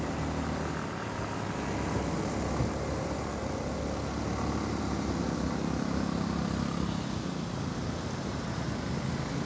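Motorcycle engine running steadily at low speed, heard from on the bike, with road and surrounding traffic noise.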